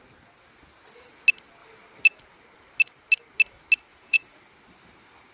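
Seven short, sharp, high-pitched clicks at uneven intervals over a faint steady hiss, bunched closer together in the second half.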